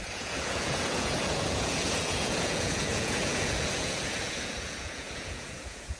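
Small sea waves breaking and washing up the beach. The surf swells to a peak about two and a half seconds in, then draws back and fades.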